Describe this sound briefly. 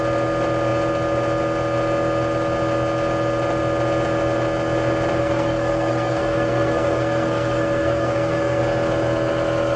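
Electric motor driving a generator, running with a steady whine of several constant tones while a bank of incandescent light bulbs is switched on as load. The pitch holds steady, with no clear slowdown of the motor under the added load.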